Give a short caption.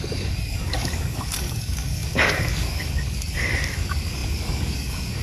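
Texas Longhorn cattle drinking from a water tub.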